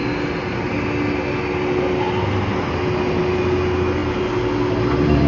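Buses running at a bus stand: a steady mechanical hum with two held tones, and a low rumble that builds from about two seconds in and is loudest near the end.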